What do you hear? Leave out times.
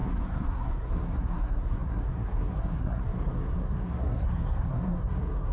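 Steady in-cabin road and wind noise of a 2010 Mazda MX-5 NC cruising at an even speed, its 1.8-litre four-cylinder petrol engine running steadily underneath with a faint constant hum.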